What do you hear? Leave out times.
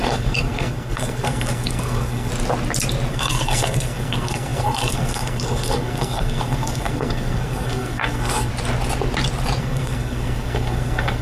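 Close-miked biting and chewing of crispy fried chicken: irregular crackly crunches of the breading and wet chewing, over a steady low hum.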